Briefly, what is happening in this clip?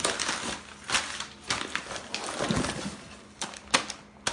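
Brown kraft packing paper crumpling and rustling as a cardboard shipping box is opened and rummaged through by hand.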